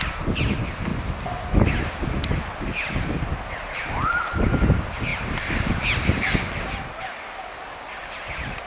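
Wordless human yells and whoops: a handful of short rising or held cries over a low rumble that drops away around seven seconds in.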